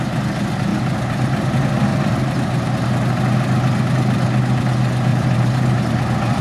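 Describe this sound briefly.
Diesel dump truck engines idling and running steadily.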